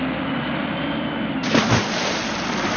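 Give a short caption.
Truck engine running, its pitch climbing slowly.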